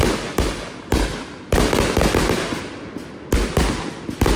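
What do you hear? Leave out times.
Consumer aerial fireworks firing in rapid succession.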